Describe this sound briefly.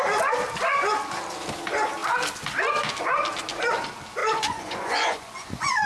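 A litter of three-week-old Catahoula Leopard Dog puppies whining and yipping together: many short, overlapping high cries, one after another with no let-up.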